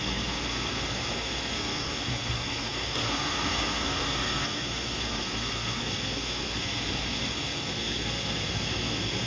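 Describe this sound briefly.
Steady hiss of boiling canning pots and steaming pickling syrup, while hot vinegar-sugar syrup is poured through a plastic canning funnel into a jar of cucumber spears.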